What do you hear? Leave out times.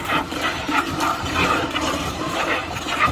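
A cow being milked by hand: quick squirts of milk streaming into a bucket, one after another in a steady run.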